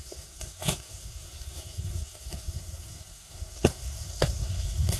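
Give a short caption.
A spade driven repeatedly into grassy soil and roots: sharp chops and knocks at irregular intervals.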